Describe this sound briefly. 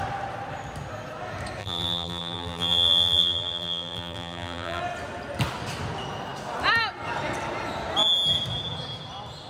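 Indoor volleyball rally: the ball is struck again and again, with sharp knocks, while sneakers squeak briefly on the court floor several times and players shout, all echoing in a large sports hall.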